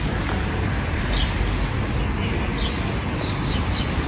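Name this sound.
birds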